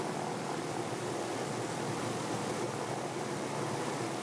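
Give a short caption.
Hughes/MD 369E helicopter running on the ground: its Allison 250 turboshaft turbine and turning main rotor make a loud, steady rush.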